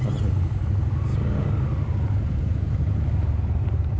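Motorcycle engine running as the bike pulls away, with a faint rising tone about a second in as it picks up speed.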